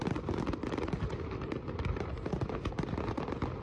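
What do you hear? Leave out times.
Fireworks display: many shells and ground effects going off in a dense, unbroken barrage of bangs and crackling, with no pause.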